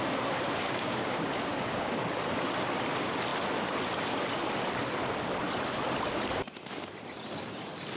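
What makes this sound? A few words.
stream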